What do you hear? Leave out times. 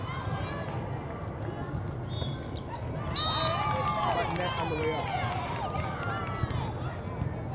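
Indoor volleyball rally in a large hall: players shouting calls over a steady background of hall chatter, with sharp ball contacts.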